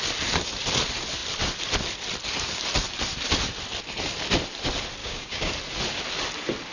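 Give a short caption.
Plastic packaging sheet crinkling as it is pulled and handled, a dense run of irregular crackles.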